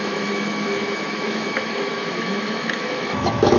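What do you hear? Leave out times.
Portable induction hob running while it heats a pot: a steady electrical hum and whine.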